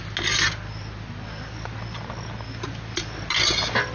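Metal serving spoon clinking and scraping against steel cooking pots: a few sharp clinks and two short scrapes.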